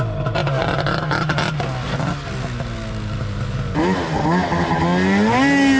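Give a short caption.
Arctic Cat M800 snowmobile's 800cc two-stroke engine running through a BMP aftermarket exhaust can, being revved.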